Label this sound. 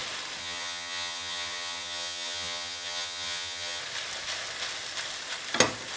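frying food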